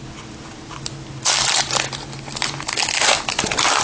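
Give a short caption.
Foil wrapper of a 2019 Prizm trading-card hobby pack being torn open and crinkled by hand: a few faint clicks.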